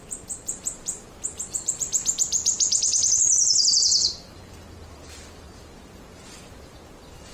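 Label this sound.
songbird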